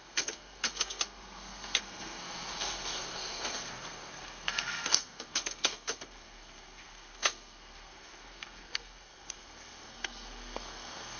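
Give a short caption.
A series of sharp mechanical clicks and clunks from a Sharp GF-888 double cassette boombox as its deck is operated and the cassette is ejected, the door springing open.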